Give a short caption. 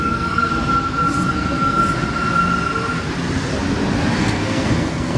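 Alstom NS-16 metro train running on rails and slowing into a station, heard from inside the driver's cab. There is a steady rumble.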